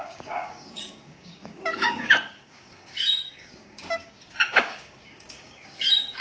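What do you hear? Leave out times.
Pet parrots calling.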